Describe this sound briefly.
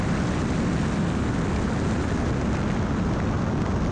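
Twin-turbo 427 ci LS V8 of a 1961 Buick Skylark, heard from a hood-mounted camera.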